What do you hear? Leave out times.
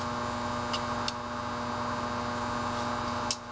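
Steady electrical hum of power-substation equipment: a deep, loud buzz with a stack of steady overtones, broken now and then by sharp crackles.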